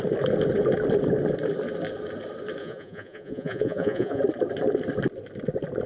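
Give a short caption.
Scuba diver's exhaled bubbles from the regulator, heard underwater.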